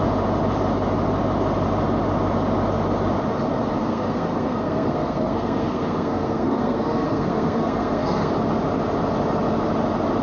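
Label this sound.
diesel train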